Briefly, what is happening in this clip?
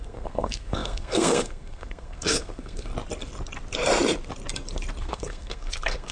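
A person eating wide flat noodles in spicy broth.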